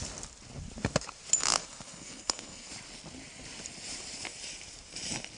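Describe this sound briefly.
Camera handling noise outdoors.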